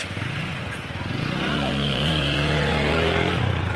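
A motorcycle engine passing close by, growing louder from about one and a half seconds in and cutting off abruptly near the end.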